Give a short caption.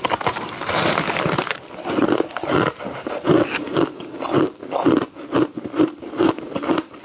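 Crunching and chewing bites of a frosty chunk of frozen shaved ice, steady and rhythmic.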